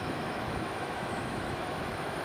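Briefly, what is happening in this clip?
EP2K DC electric locomotive standing with its cooling fans and blowers running, a steady drone.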